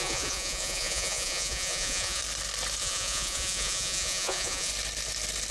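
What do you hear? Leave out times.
Sliced onion sizzling in hot oil in a pot as it is sweated until translucent, with scattered light clicks.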